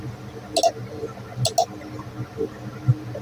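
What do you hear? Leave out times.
Computer mouse button clicks, about four sharp, separate clicks, as points are placed with a 3D modelling program's knife tool.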